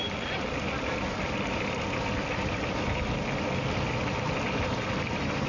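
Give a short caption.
Busy street noise dominated by engines running steadily.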